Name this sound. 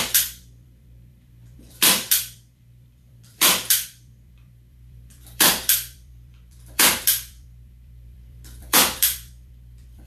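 staple gun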